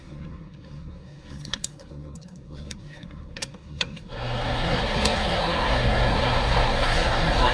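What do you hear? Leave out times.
Light metallic clicks and clinks of a spanner working a brake caliper bleed nipple.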